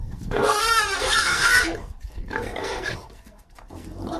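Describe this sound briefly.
A pig squealing in a series of loud cries while it is being caught and held by the tail and a snout rope.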